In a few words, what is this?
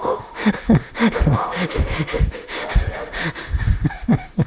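laughter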